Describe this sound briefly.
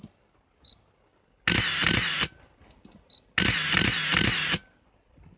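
Canon EOS-1 film SLR firing its shutter with the built-in motor winding the film on.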